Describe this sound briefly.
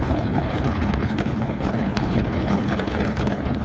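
Concrete high-rise apartment tower collapsing in an explosive implosion demolition.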